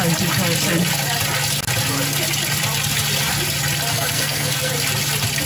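Salt-saturated brine pouring from a wooden spout into a stone basin: a steady splashing rush of falling water.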